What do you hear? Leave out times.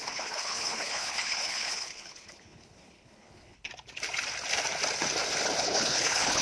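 Water poured from a container, splashing into the standing water of a part-filled pool. It comes in three long pours, and the last one cuts off abruptly.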